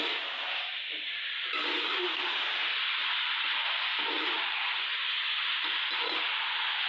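Minced meat and bitter gourd frying in a pan with a steady sizzle, a spatula scraping and stirring through it about every two seconds.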